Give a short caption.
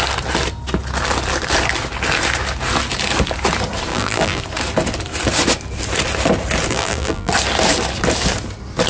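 Plastic courier mailer bag and plastic packaging crinkling and rustling as a parcel is opened and unpacked by hand, in irregular crackles with a few louder rips.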